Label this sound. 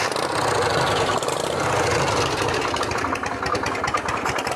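motorcycle engine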